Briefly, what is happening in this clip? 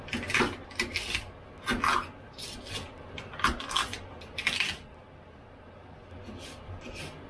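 Kitchen knife cutting green peppers on a wooden cutting board.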